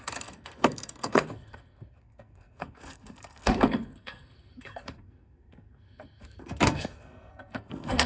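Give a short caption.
Hand tools knocking and clinking in a car's engine bay: a screwdriver and a socket ratchet on an extension being worked and bumped against the parts around them. A handful of separate knocks.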